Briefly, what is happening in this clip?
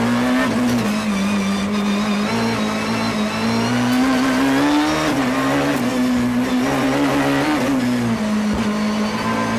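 Peugeot 306 Maxi rally car's naturally aspirated four-cylinder engine heard from inside the cabin, run hard and high in the revs. Its pitch drops and climbs back several times as the driver shifts and lifts for corners.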